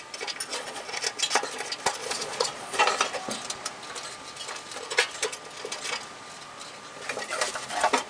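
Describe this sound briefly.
Irregular small clicks, scrapes and rustles of hands working a wiring harness, tape and pull line into a car's rear body.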